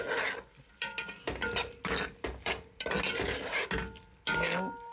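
A spoon stirring prawns and vegetables in a nonstick pot: a run of scrapes and clinks against the pot, several leaving a brief metallic ring.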